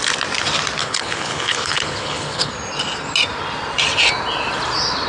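Light clicks and scrapes of a metal spoon against a metal camping mug while eating, mostly in the first half. Faint bird chirps come in the second half.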